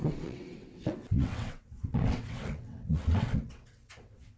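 Grout float scraping and knocking against a tiled shower wall as grout is worked into the joints, in a series of uneven strokes that die away near the end.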